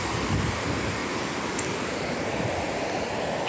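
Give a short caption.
Steady rushing of a river's white water and waterfall close by.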